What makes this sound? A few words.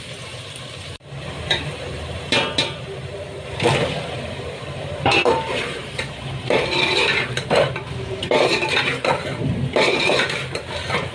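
spoon stirring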